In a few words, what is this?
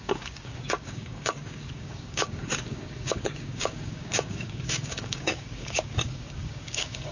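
knife chopping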